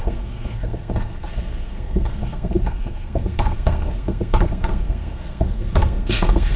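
Marker pen writing on a whiteboard: a string of short, irregular strokes, squeaks and taps as the letters are written.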